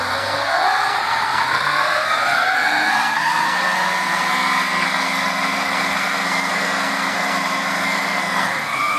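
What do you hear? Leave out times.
1985 Chevrolet Caprice doing a stationary burnout.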